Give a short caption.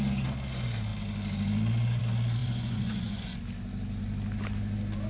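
Off-road 4x4's engine revving up and down several times as it drives through deep mud, with a high whine that follows the revs.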